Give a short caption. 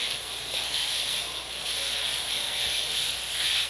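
Fire hose spraying water onto a burning building.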